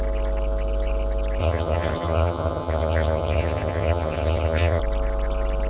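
Steady low electrical hum with a faint high whine, unchanging throughout.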